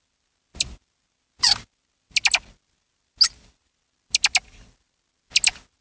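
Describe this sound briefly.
Mouse squeaking.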